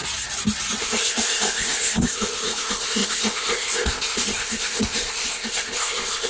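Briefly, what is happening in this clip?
A small cloth pad rubbing dark dye into the bare wood of an acoustic guitar top.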